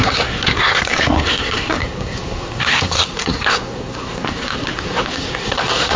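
Paper butter wrapper crinkling and rustling as a stick of butter is unwrapped and cut into pats with a knife, in irregular crisp rustles and clicks.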